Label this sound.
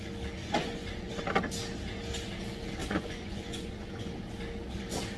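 factory machinery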